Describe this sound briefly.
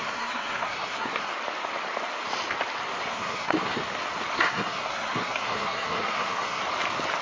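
Kananaskis River flowing over rocks and shallow riffles.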